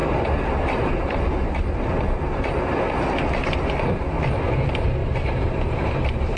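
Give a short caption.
Steady road and tyre rumble of a car driving at speed on a winter highway, heard from inside the car.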